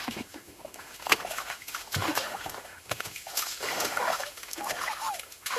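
Muddy water splashing and trickling around a large woven taboca-stalk fishing sieve being worked through shallow water and lifted, water draining through the weave, with scattered small irregular splashes.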